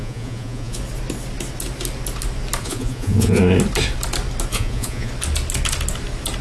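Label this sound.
computer keyboard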